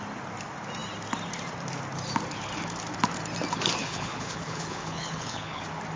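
Dogs moving about on pavement: irregular clicks and taps, mostly in the first half, over a steady low hum.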